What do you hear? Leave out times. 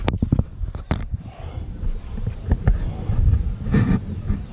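Wind buffeting the microphone in irregular low rumbling gusts.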